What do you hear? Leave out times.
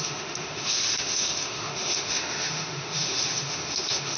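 Thin yogurt poured in a stream from a plastic bag into a glass bowl of chopped vegetables: soft pouring and splattering with brief rustles, over a faint steady hum.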